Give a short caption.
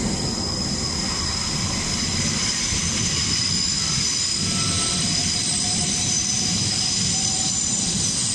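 Railway passenger coaches' wheels squealing as the train moves slowly round curved track.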